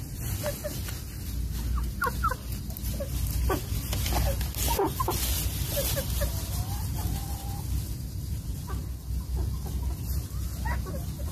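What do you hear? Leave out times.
Domestic chickens clucking in short, scattered calls.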